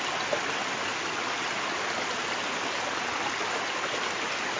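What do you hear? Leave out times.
Small mountain creek cascading over mossy rocks in little falls: a steady rush of flowing water, with now and then a brief splash or drip standing out.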